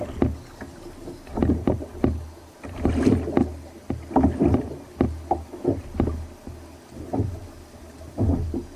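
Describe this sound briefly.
Water splashing and slapping against the hull of a fishing kayak.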